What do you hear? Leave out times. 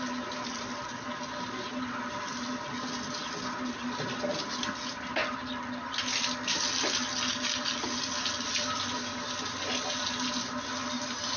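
Water running from a garden hose and splashing onto a concrete pig-pen floor in a steady rush.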